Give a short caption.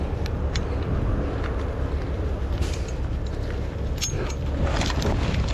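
Heavy recovery truck's diesel engine running steadily, with the clink and rattle of alloy rigging chain links being handled against a steel hook.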